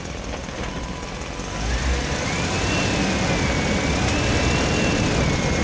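Radio-controlled model truck loaded with logs driving off. Its motor whine rises in pitch about two seconds in and wavers up and down over a steady low rumble.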